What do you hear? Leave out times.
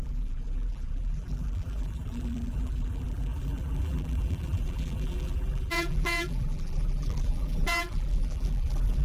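Bus engine and road rumble inside the moving bus, with short horn honks.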